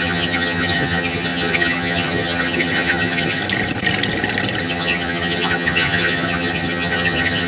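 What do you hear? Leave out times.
Aquarium water bubbling and trickling steadily, the many small pops of bubbles rising through the tank.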